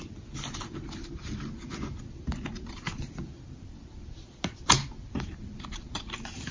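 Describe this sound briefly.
2014 Topps Update baseball cards being flipped through by hand: irregular light snaps and slides of card stock as each card is moved off the stack.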